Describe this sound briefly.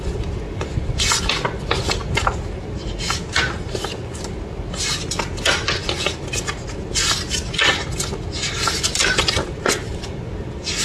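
Pages of a small paper booklet being turned and handled: scattered crisp rustles and flicks of paper.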